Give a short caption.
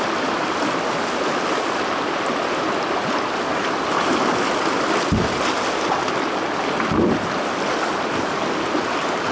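Whitewater rapid rushing steadily.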